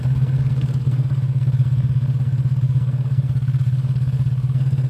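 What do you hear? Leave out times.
Motorcycle engine of a sidecar tricycle running steadily on the move, heard from in the sidecar as a loud, even low drone.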